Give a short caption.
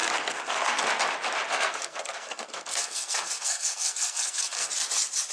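Soapy water churning and splashing in a plastic tub.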